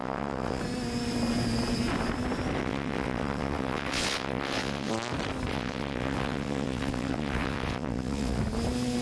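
FPV quadcopter's electric motors and propellers whining steadily, heard from the onboard camera, with wind buffeting the microphone. About four seconds in a gust of wind noise swells and the whine dips and climbs again with the throttle, and it dips briefly once more near the end.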